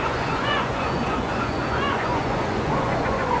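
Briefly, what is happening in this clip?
Outdoor ambience.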